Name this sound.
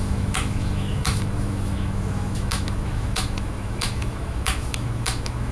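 mechanical keyboard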